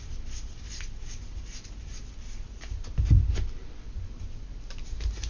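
2020 Bowman baseball cards being flipped through and slid over one another by hand, with faint light swishes and clicks. A soft thump comes about three seconds in.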